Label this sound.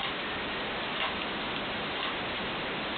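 clock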